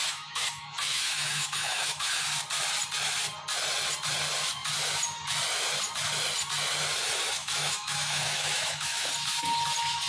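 Air spray gun spraying tinted wood finish onto timber to cover marks: a steady hiss broken by many brief gaps.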